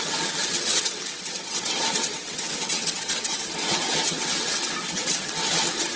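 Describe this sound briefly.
Motorized McCormick corn sheller running under load: an electric motor's steady hum through the belt drive under a dense, continuous rattle as ears of corn are fed through and the kernels are stripped from the cobs.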